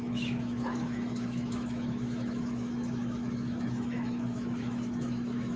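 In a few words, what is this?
hum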